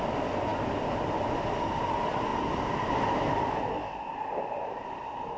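Interior running noise of an SMRT C651 metro train in motion: a dense rumble of wheels on rail with a steady high band of sound, dropping noticeably in loudness about three and a half seconds in.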